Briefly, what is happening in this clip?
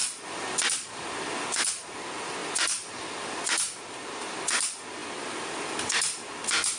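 Pneumatic staple gun firing staples through carpet into a wooden boat-trailer bunk board.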